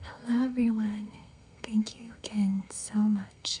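A woman speaking in a soft-spoken voice close to the microphone: only speech.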